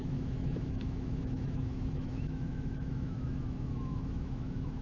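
Steady low hum and room noise. About halfway through, a faint tone glides slowly downward and fades.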